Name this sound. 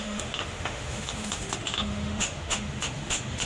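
hammer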